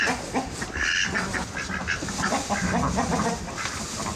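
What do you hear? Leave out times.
Yard chickens clucking, with many short calls one after another.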